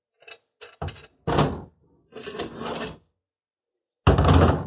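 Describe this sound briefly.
Steel parts of a tire changer's duck head adapter being taken apart by hand: scattered knocks and clanks of metal pieces handled and set down on a table, with denser spells of scraping and clicking as locking pliers and a ratchet wrench work the bolts loose.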